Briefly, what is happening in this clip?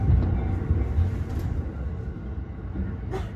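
Inside a Joban Line commuter train running at a wind-restricted speed: a steady low running rumble with a few sharp clicks.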